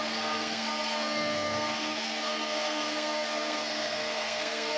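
3-axis CNC router carving wood: the spindle runs steadily with a continuous cutting noise, and several steady tones come and go every second or so as the machine moves.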